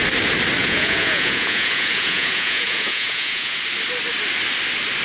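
Spray from an erupting Strokkur geyser falling back around the vent, a steady hiss of water and steam that eases a little toward the end.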